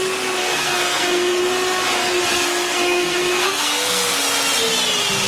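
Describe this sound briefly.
Electric belt sander with a coarse belt and vacuum dust extraction running steadily, grinding old epoxy laminate off a boat hull.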